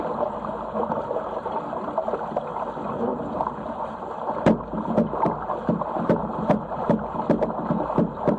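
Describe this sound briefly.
Water rushing and gurgling past the hull of a Sigma 8 metre sailing yacht under way.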